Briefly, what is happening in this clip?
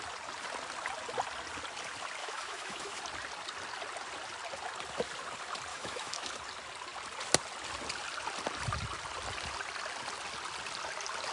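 Small woodland creek running over stones and leaves: a steady rush of water.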